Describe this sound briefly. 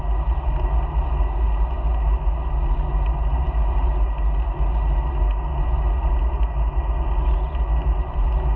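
Steady deep wind rumble and road noise on a bicycle-mounted GoPro while riding.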